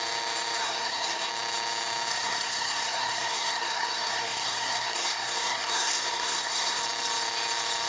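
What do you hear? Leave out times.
Wood lathe running with a steady motor whine while a carbide turning tool cuts a zebrano pen blank, the scraping hiss of the cut coming and going.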